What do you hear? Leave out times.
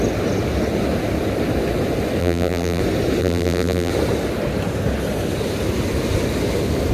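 Steady rush of river water flowing through a shallow, stony riffle.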